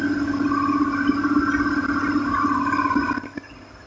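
Marker pen squeaking faintly across a whiteboard as a row of numbers is written, stopping about three and a half seconds in.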